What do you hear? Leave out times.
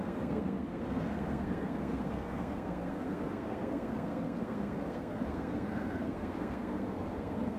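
Boeing 747-400 climbing out after takeoff, its four General Electric CF6-80C2 turbofans at takeoff thrust.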